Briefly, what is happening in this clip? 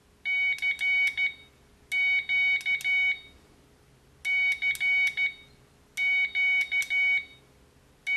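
Morse code sent on a homemade plastic-spoon paddle keyer: its ATtiny85 chip drives a piezo tweeter fitted with a plastic tube as a resonator, giving high-pitched dits and dahs in character groups with short pauses between them.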